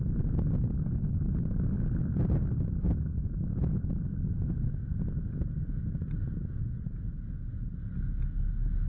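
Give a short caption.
Wind rushing over the microphone of a bicycle-mounted camera during a ride, with a steady low rumble and scattered clicks and rattles from the bike over the road.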